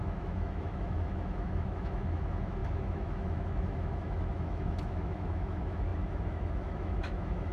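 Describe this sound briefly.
Norfolk Southern diesel-electric locomotives running as they roll slowly past: a steady engine rumble, with a few sharp clicks now and then.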